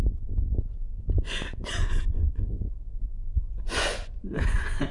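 A man's heavy breathy exhales, two pairs of them, as his laughter dies down, over the low rumble of a handheld phone being moved about.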